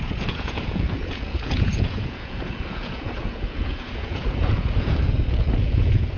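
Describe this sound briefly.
Mountain bike riding down rocky singletrack: wind rushing over the microphone with tyre rumble over slickrock and dirt, and scattered clicks and rattles from the bike.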